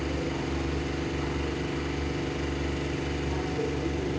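Diesel engine of a stopped passenger train idling steadily: a loud, even, low hum with no change in speed.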